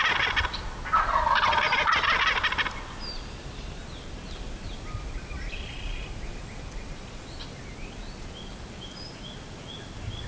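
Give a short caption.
Wild turkey gobbling.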